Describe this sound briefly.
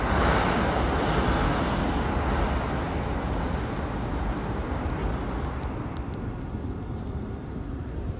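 Toei Asakusa Line 5300 series subway car standing at a station: a steady low hum of its onboard equipment.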